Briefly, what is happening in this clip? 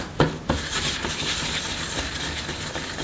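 Ball of bread dough being rolled under a cupped hand on a tabletop to round it.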